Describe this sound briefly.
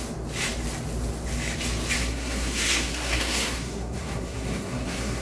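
Rustling and crinkling of deco mesh and wired ribbon being handled and tucked into place.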